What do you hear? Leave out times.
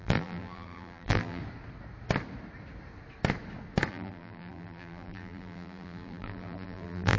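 Fireworks display.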